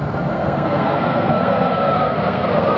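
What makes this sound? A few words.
jet airliner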